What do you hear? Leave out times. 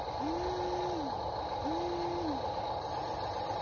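Huina 1593 remote-control excavator's electric motors whining as the boom, arm and bucket are worked, each movement a short whine that rises in pitch, holds and drops away, over a steady hum.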